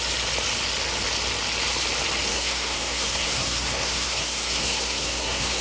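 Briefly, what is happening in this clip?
Whole flounder deep-frying in a pot of hot vegetable oil, the oil sizzling and bubbling in a steady hiss.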